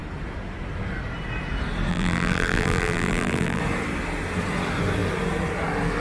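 Road traffic: motor vehicle engines running, with road noise that swells about one and a half seconds in as vehicles pass.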